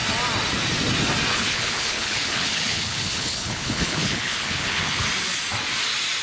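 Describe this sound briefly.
LMS Jubilee class 4-6-0 steam locomotive 45596 moving slowly with its cylinder drain cocks open, steam hissing out loudly and steadily as condensed water is cleared from the cylinders.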